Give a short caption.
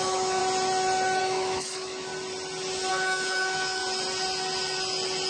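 5-axis CNC wood router's spindle whining steadily while its bit carves a wooden leg, with the hiss of the cut.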